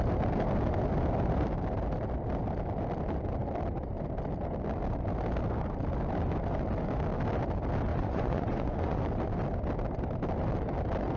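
Steady rush of wind over an action camera's microphone on a moving motorcycle, with the KTM 1190 Adventure's V-twin engine running underneath.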